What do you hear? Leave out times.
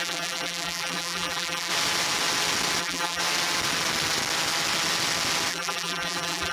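Multirotor drone's motors and propellers humming steadily, a constant electric whine with many layered tones over airy hiss.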